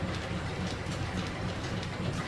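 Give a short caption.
Overhead line shafting and flat belts running, driving the shop's machines and a spinning lathe. A steady mechanical clatter with many small ticks over a low hum.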